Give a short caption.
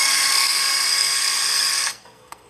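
Fiat Fire 1.0 engine running with its alternator belt removed, a bearing noise still there that may be the water pump and tensor. After a cut, the alternator, off the engine, is spun for an isolated test.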